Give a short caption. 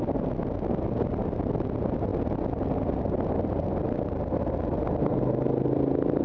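Motorcycle engine heard from on board while riding, its pitch rising and falling with the throttle over a steady rush of noise.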